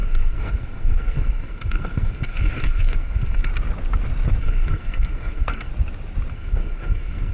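Mountain bike rolling over a dirt singletrack: a low rumble of tyres on the trail and wind on the microphone, with scattered clicks and rattles from the bike over bumps.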